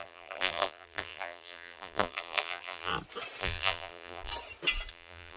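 Aluminium cooking pot, lids, bowls and a spoon being handled and set down: irregular light clinks and knocks, with a few dull thumps in the middle and a brighter ringing metal clink near the end.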